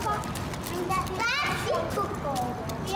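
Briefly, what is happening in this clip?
Young children shouting and squealing high-pitched calls while playing.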